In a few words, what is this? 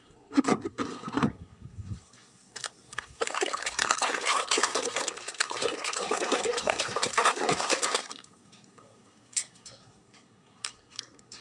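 water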